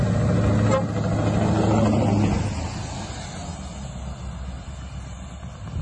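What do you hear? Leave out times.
Cattle lorry's diesel engine and tyres on a wet road.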